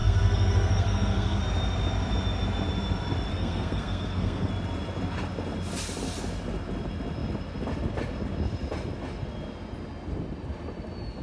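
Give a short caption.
Passenger train rolling through a curve.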